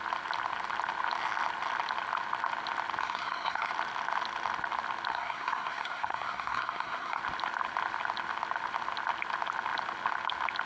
hydrophone recording in Mooste lake Estonia